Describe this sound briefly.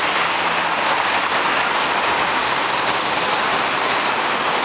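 Dense city-street traffic.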